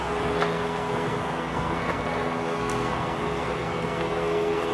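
A machine running steadily: an even mechanical hum with a few held tones.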